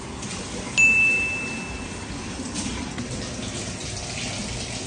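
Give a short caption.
Kitchen tap running steadily into the sink.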